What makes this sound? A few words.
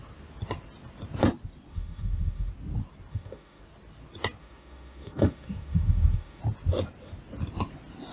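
computer mouse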